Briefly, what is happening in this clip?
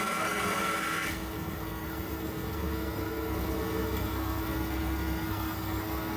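Metal lathe running steadily while turning a bronze brake-cylinder casting.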